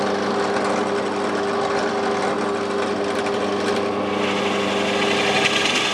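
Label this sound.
drill press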